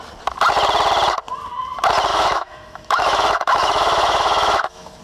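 A person screaming in three long, very loud bursts, loud enough to distort, with a rapid pulsing under each burst.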